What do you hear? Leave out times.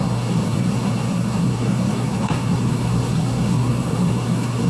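Steady hum of a vehicle running, heard from inside the cabin, with scattered sharp ticks of rain striking the glass.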